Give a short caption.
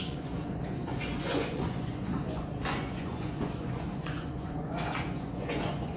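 Fingers mixing dal and rice on stainless steel plates, with short scrapes and taps of fingers on the metal and wet squishing of the food, along with chewing. A steady low hum runs underneath.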